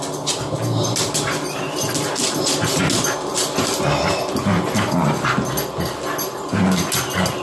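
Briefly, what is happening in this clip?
Two Griffon Fauve de Bretagne-type dogs play-fighting, growling at each other, with many sharp clicks of paws scrabbling on a wooden floor.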